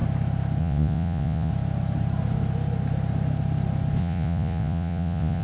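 ÖBB class 1044 electric locomotive standing with its electrical equipment running: a steady low hum with a fixed higher tone over it.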